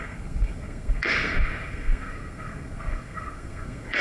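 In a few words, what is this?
gunshot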